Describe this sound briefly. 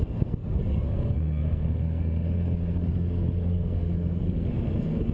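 Drift car's engine heard from inside the cabin, revving hard and swinging rapidly up and down through a drift.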